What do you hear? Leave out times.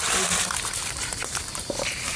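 Mentos candies handled and dropped onto food in an aluminium pot, giving many small sharp clicks and rustles.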